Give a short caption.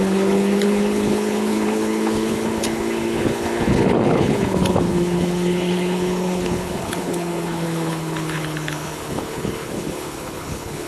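Ferrari F430 Spyder's V8 engine pulling away and fading into the distance.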